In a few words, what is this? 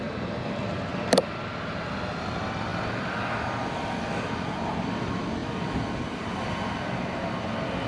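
ambient noise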